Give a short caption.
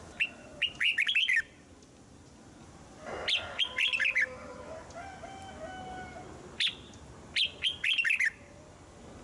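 Red-whiskered bulbul singing.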